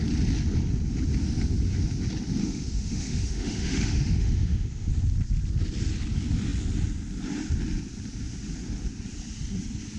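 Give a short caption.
Wind buffeting the camera microphone while riding down a groomed ski run, with the hiss of edges scraping over packed snow that swells on each turn.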